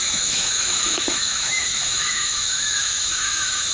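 Steady high-pitched drone of many crickets, with a few short bird calls in the middle and two brief clicks about a second in.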